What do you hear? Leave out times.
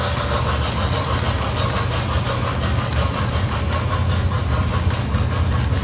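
O gauge model freight cars rolling past on three-rail track: a steady low rumble of wheels and motor with faint clicking as the wheels cross rail joints.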